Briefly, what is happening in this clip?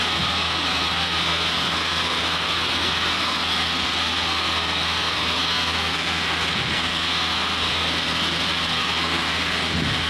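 Cessna 152 cabin noise in cruise flight: an even, steady hiss from the running engine and the airflow.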